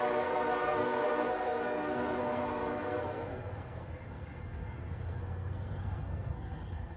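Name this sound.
train horn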